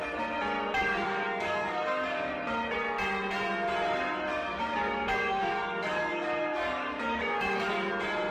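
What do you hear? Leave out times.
A ring of cathedral bells being change-rung, heard from inside the bell chamber among the swinging bells: a steady stream of loud, clanging strikes, each row stepping down from the highest bell to the lowest, over and over.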